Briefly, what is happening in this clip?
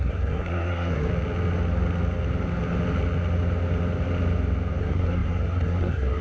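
Cessna 150's four-cylinder Continental O-200 engine and propeller droning at takeoff power through the takeoff roll and lift-off, heard inside the small cabin.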